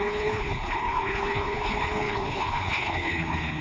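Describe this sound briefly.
Yamaha FZ6's 600 cc inline-four engine running hard at high revs, heard from the fuel tank. Its pitch rises and falls steadily through the corners, with a few quick dips in pitch at gear changes.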